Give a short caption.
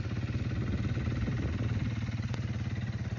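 ATV (quad bike) engine running steadily at low, even revs, with no revving up.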